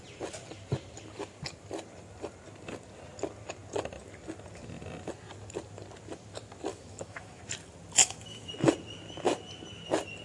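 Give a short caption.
Close-up mouth sounds of a person chewing rice and chicken liver and gizzard curry eaten by hand, with many irregular sharp clicks.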